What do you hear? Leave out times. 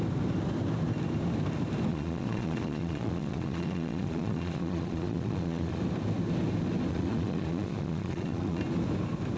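Boeing 747 jet engines heard inside the cabin from a window seat as the airliner moves along the ground: a steady loud rumble.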